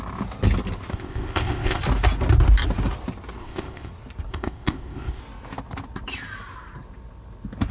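Handling noise of a phone camera being moved about inside a car: a run of small clicks and rubbing knocks, loudest about two and a half to three seconds in, then a short falling squeak near the end.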